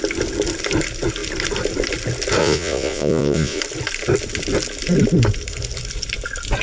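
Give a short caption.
Water noise from freedive spearfishing, with many small clicks. A few times, a low muffled sound swells and falls away.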